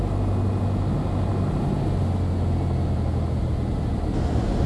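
Cessna 172's piston engine and propeller droning steadily at low power in the cabin during the landing flare just above the runway, with rushing air noise; the hum drops slightly in pitch about two seconds in.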